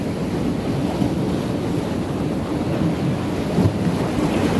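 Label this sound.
ocean waves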